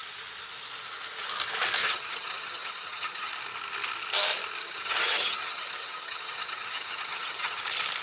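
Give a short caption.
Plarail toy railroad terminal being worked by hand: several short bursts of plastic clacking and clatter as its levers and buttons are pressed and toy cars are moved along and down its ramp, over a steady mechanical whir of small toy gears.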